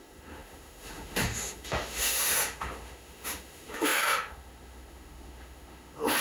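A woman breathing out during a bodyweight floor routine: about four short, breathy exhalations over faint room tone. The loudest comes about three and a half seconds in and the longest near the end.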